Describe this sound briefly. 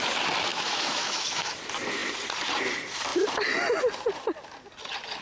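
Plastic sled sliding over snow with a steady rushing hiss and wind on the microphone.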